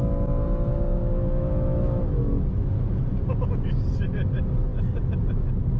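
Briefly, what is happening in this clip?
BMW M2 Competition's twin-turbo straight-six pulling in fifth gear, heard from inside the cabin.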